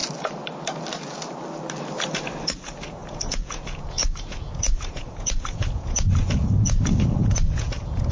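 Footsteps: sharp clicking steps, close together at first, then at an even walking pace of about one every two-thirds of a second. A low rumble builds under them in the second half.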